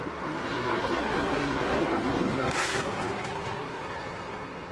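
Dry dog kibble poured from a bag into a stainless steel bowl: a dense rattle of pellets hitting metal, louder over the first three seconds and then easing off, with one short rustle of the bag near the middle.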